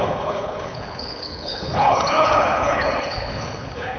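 Indoor futsal play in a sports hall: players shouting, short high squeaks and the knocks of the ball being kicked, echoing in the hall.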